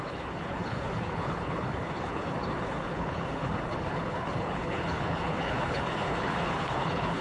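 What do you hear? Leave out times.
ChME3 diesel shunting locomotive's engine running as the locomotive moves slowly along the track, growing steadily louder as it draws near.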